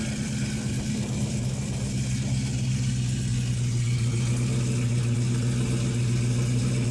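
1968 Chevrolet Camaro's LS3 V8 idling steadily, freshly started.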